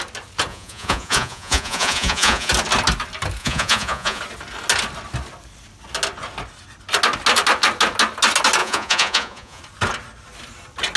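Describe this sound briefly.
Aluminium step ladder clattering, knocking and scraping as it is handled and pulled out through a trailer doorway, with rustling between the knocks.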